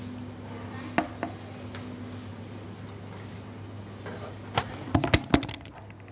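Sharp knocks and clicks over a steady low hum: two single clicks a little over a second in, then a quick run of about six loud knocks about five seconds in.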